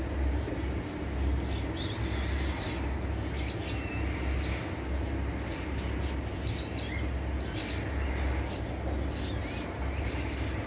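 Young kittens giving short, high-pitched squeaky mews now and then, over a steady low rumble.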